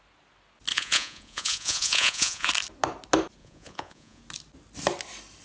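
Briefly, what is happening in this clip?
Close-up food-preparation sounds.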